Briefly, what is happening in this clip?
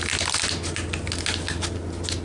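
Baking paper crinkling and rustling in irregular bursts as it is handled, laid over a baked sponge sheet and peeled off the sponge's underside.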